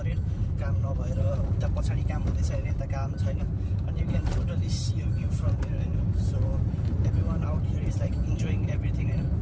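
Steady low road and engine rumble inside the cabin of a moving Hyundai Creta, with a man talking over it.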